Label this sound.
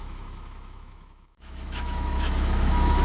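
concrete mixer truck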